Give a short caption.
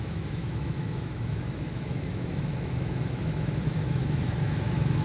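Low rumble of a motor vehicle running nearby, growing gradually louder with a faint drifting engine note.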